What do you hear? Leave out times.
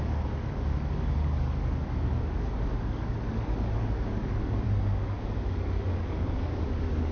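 Street traffic on a city street: vehicles passing steadily.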